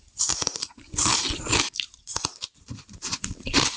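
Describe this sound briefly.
Close-up eating sounds of a person chewing green onion kimchi and black bean noodles: many short, sharp crunches and wet mouth noises in quick, irregular succession.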